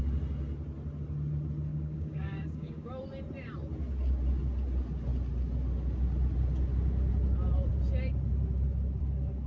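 Dump truck's diesel engine running on the road, heard from inside the cab as a steady low drone that grows louder about halfway through.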